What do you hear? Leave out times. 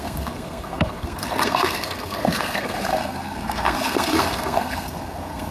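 A piece of wood knocking a bamboo stake into a canal bed.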